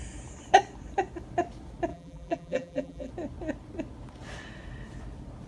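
A person laughing: a quick run of about a dozen short "ha"s, each dropping a little in pitch, the first the loudest.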